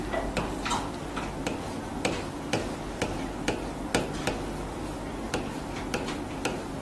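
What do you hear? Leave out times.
Marker tapping and sliding on a writing board while letters are written.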